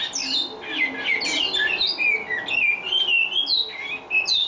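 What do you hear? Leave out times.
Caged great-billed seed finches (bicudos) singing, a continuous run of quick whistled notes sweeping up and down in pitch.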